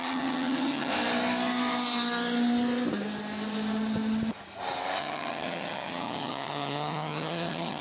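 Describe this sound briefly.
Several rallycross cars accelerating hard past the fence, their engines rising in pitch through the gears and overlapping.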